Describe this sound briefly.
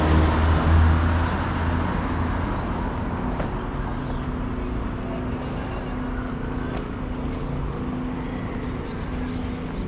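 Street traffic: motor vehicles passing on the road.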